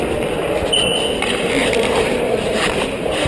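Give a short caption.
Rubbing and knocking on a body-worn camera strapped at a unicycle rider's crotch, with irregular clacks of hockey sticks and distant shouts echoing in a sports hall.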